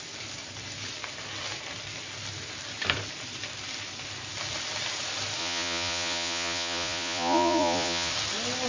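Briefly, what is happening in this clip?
Chicken and potato pieces sizzling as they fry in a pan.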